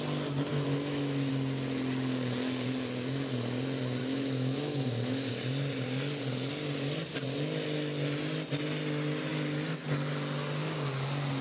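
Turbocharged Case 2090 tractor's 8.3-litre six-cylinder diesel, tuned to about 600 hp, running flat out under full load as it pulls the weight sled. The engine note holds steady at high revs, wavering a little in pitch midway.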